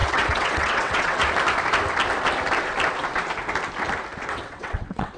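Audience applauding, a dense run of clapping that thins out to a few last scattered claps near the end.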